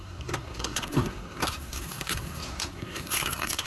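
A bunch of keys jangling in short, irregular clinks, with a soft thump about a second in.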